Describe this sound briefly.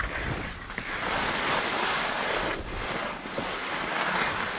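Skis scraping and hissing over firm, tracked snow.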